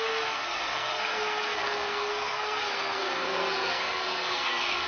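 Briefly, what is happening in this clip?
Handheld circular saw running steadily while it cuts a long bevel along the edge of a salvaged cypress tabletop.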